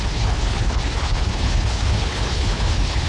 The nightingale's perspective, The Wet Triangle, Brehmestraße, Berlin, Germany - Windy afternoon, soft poplar leaves and a very heavy train
The lazy end of the afternoon, warmish and breezy. A single sparrow chirps, there a snatches of lesser whitethroat and blackcap, but most birds are quiet. A very heavy train passes.
2 June 2022, ~15:00